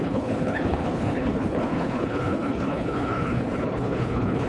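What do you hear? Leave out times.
Electric train running between stations, heard from inside the front car: a steady rumble of wheels and running gear with a steady low hum.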